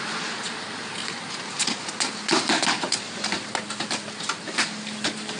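A series of scattered knocks and clicks over a faint steady hum, with a quick cluster of louder thumps about two and a half seconds in.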